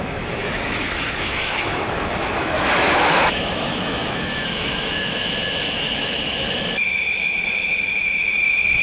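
Jet aircraft engines running on a carrier flight deck: a loud, steady rush whose character changes abruptly about two, three-and-a-half and six and a half seconds in. A high steady whine runs through the last three seconds.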